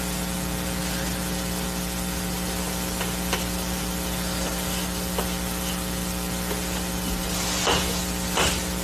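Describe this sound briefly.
Steady electrical mains hum under quiet room tone.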